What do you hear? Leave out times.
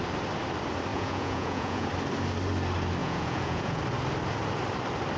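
Heavy rain pouring steadily on the street in a dense, even hiss.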